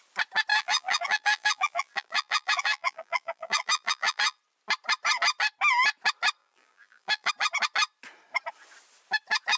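Mouth-blown goose call worked in rapid runs of short, sharp honks, several a second, imitating bean geese to lure a goose in. The honking comes in loud bursts broken by a few brief pauses.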